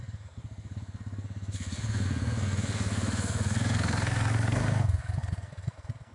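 Off-road dirt bike engine growing louder as the bike rides up and passes close by, then dropping off suddenly about four and a half seconds in and carrying on fainter as it rides away.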